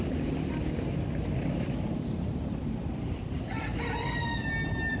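A rooster crowing once: a single drawn-out crow of about a second and a half, starting past the middle and ending just before the close, over a steady low rumble.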